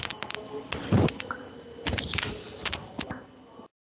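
A series of sharp, irregular clicks and taps in small clusters, with a short low vocal sound about a second in.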